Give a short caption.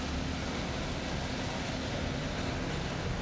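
A steady rush of road and wind noise from a car driving along, with a low engine hum underneath.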